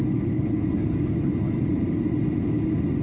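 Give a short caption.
Aircraft engine drone: a steady low rumble with a faint steady whine over it, unchanging throughout.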